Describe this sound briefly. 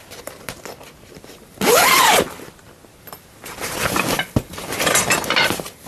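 Rummaging through a croquet bag: the contents rustle, knock and clink against metal in irregular bursts with short pauses.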